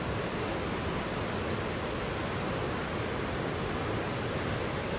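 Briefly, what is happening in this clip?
Rocky mountain stream rushing over boulders and a small waterfall: a steady, even rush of water.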